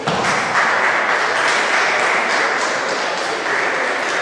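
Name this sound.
applause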